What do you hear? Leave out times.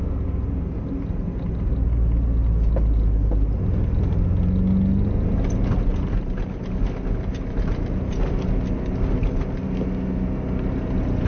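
Off-road vehicle's engine running steadily while driving slowly along a snowy dirt track.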